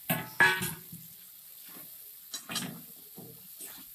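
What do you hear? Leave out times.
Metal spatula stirring and scraping fried potato pieces through sautéing masala in a metal kadai, with repeated scrapes and knocks against the pan.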